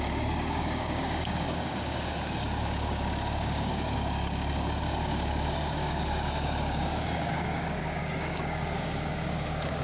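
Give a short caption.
Farm tractor diesel engine running steadily under load, pulling an implement through flooded paddy mud.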